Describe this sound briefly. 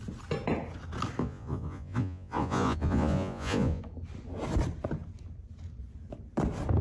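Hands handling a Google Wifi paperboard retail box on a table: irregular rustling, scraping and sliding of the cardboard, with a few sharper knocks as it is set down or tapped.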